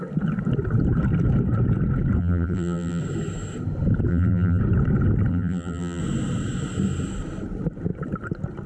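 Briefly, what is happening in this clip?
Scuba regulator breathing heard through an underwater camera.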